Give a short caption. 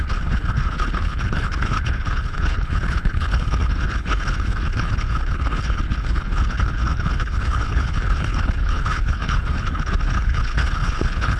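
Steady rush of wind over a camera mounted outside a 1974 Chevrolet Opala, with the car's low rumble at highway cruising speed; the sound is even throughout, with no changes in pace.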